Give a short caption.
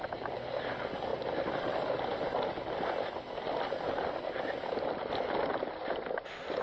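Trail motorcycle moving slowly over a rough, rocky track, its running noise steady, with frequent small rattles and knocks from the bike over the ground.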